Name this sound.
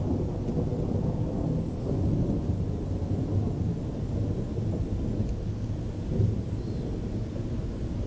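thunder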